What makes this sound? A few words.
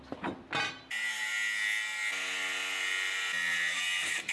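hammer and impact wrench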